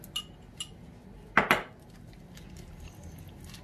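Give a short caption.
A metal spoon clinking against a ceramic bowl of marinade: a few light clinks.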